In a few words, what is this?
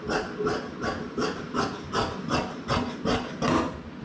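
scissors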